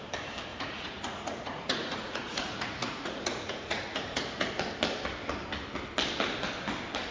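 A toddler's quick footsteps tapping on a bare concrete floor, about three sharp steps a second.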